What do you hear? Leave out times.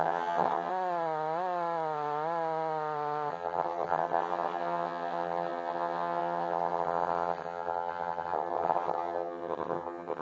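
Two-stroke chainsaw cutting into a large tree trunk at full throttle, its engine pitch sagging and recovering as the bar loads in the wood.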